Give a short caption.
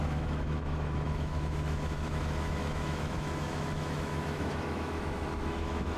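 Kubota L1-452 tractor's diesel engine running steadily under load, driving a Trimax Pro-Cut S4 mower, heard from the operator's seat.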